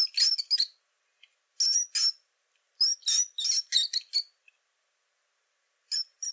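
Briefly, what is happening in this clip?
Pet rat squeaking: about five bursts of several quick, high-pitched squeaks with short pauses between them.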